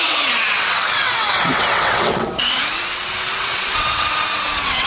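Electric hand drill boring a hole through a bicycle handlebar tube. The motor whine falls in pitch over the first couple of seconds, stops briefly about halfway, then runs again more steadily.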